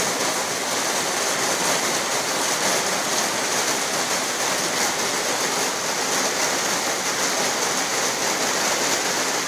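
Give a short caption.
Steady rain, with rainwater pouring from the top of an overflowing drainpipe and splashing down: an even, unbroken hiss of falling water.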